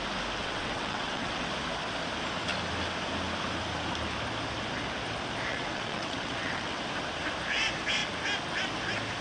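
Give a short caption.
Steady rush of a shallow, fast-flowing stream, with ducks quacking over it.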